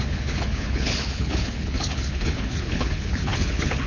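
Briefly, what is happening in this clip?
Passenger train cars rolling past: a steady rumble with the wheels clicking and clacking over the rail joints.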